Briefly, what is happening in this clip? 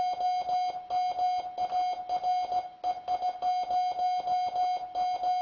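Morse code (CW) on amateur radio: a single steady beep keyed on and off in quick dots and dashes.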